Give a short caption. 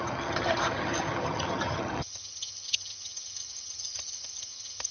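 Gloved hands working small neodymium magnets into a hub motor's steel rotor ring.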